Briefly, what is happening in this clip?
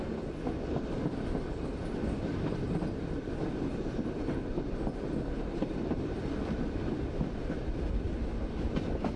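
EN57 electric multiple unit on the move: a steady running rumble with occasional rail-joint clicks.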